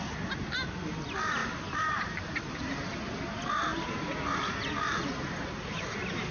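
Crows cawing: about five short calls, a pair near the start, one a little before the middle and two more just after it, over a steady low outdoor background.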